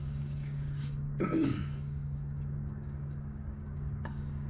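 A person clearing their throat once, about a second in, over a steady low hum; a faint click near the end.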